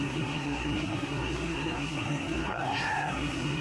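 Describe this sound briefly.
Kitten mewing.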